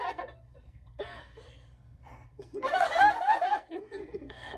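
A woman laughing emotionally with her hands over her mouth, in a few short bursts, the longest and loudest about three seconds in.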